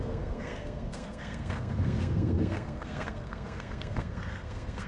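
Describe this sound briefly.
Crows cawing again and again in short calls over a low outdoor rumble.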